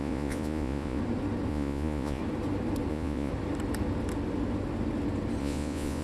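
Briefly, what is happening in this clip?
A steady low mechanical hum, the loudest sound throughout, with scattered faint clicks of a cat crunching dry kibble.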